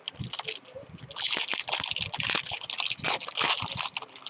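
Foil wrapper of a Topps baseball card jumbo pack crinkling and tearing as it is opened by hand. There are light rustles at first, then a dense run of crackling from about a second in.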